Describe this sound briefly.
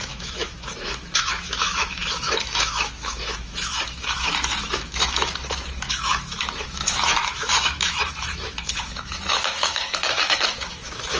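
Frosty moulded ice being bitten and chewed up close: a dense run of sharp crunches, cracks and scraping of teeth on ice, over a low steady hum.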